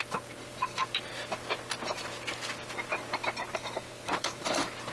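Walnut cutting-board strips being handled and set down on bar clamps: light, irregular wooden clicks and taps, with a quicker cluster of knocks a little before the end, over a faint low hum.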